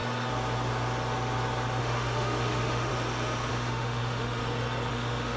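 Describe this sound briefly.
Metal lathe running under power while a turning tool cuts a metal bar down in diameter: a steady motor and gear hum with the hiss of the cut.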